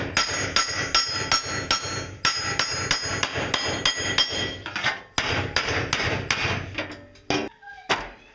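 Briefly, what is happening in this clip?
Hand hammer striking a steel sheet over a steel block, hammering down a bent-over edge.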